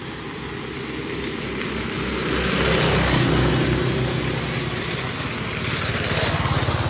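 A motor vehicle engine running, growing louder to about halfway through, easing off, then swelling again near the end, like vehicles passing by.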